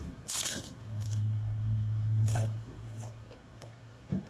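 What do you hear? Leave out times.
Close-miked crunchy biting and chewing of a battered, deep-fried seaweed-and-vermicelli roll: scattered crisp crunches.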